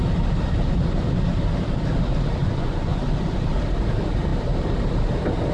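An automatic car wash heard from inside the car's cabin: the wash's cloth strips sweep and rub across the windscreen over a steady low rumble.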